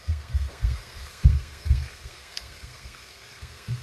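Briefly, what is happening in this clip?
Chicken breast and vegetables sizzling in a frying pan as white wine is poured in, a steady high hiss.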